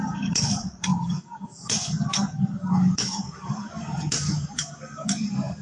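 Sharp clicks or knocks at uneven intervals, roughly one every half second to a second, over faint low voices.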